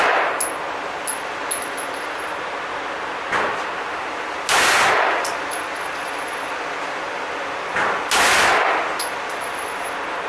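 Glock 34 9 mm pistol firing single shots at a slow pace. The echo of one shot dies away as the clip begins, then two more loud shots come about four seconds apart, each with a reverberant tail. A quieter bang comes shortly before each of the two shots, and faint high metallic tinkles sound between shots.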